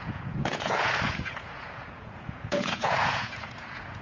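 Two rifle shots about two seconds apart, each a sharp crack followed by a short rolling echo. The second, about two and three-quarter seconds in, is louder.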